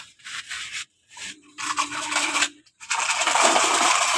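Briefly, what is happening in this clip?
Loose soil scraped and poured into the bed of a plastic toy dump truck, with the plastic toy clattering as it is handled. The sound comes in irregular bursts of grainy scraping.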